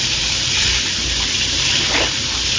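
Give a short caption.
Chopped cabbage, carrot and bell peppers sizzling quietly in a frying pan as they are stirred with a wooden spatula, with a few light scrapes of the spatula on the pan.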